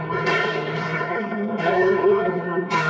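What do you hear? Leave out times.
Large church bells of the Dom Tower in Utrecht swing-ringing together at close range inside the bell chamber.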